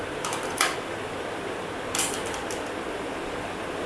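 Small plastic toy pieces being handled, giving two short clusters of clicks and rattles, one near the start and one about two seconds in, over a steady background hiss.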